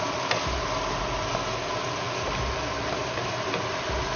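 Fish curry sizzling steadily in a frying pan after a splash of water has been added. A wooden spatula gives a few light taps and scrapes as stirring begins near the end.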